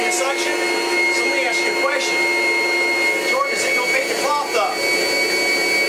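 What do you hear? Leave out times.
Rainbow vacuum cleaner's motor running with a steady high whine while vacuuming a couch cushion, its pitch stepping slightly a few times.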